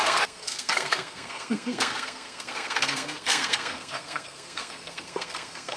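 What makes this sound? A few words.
rebar tying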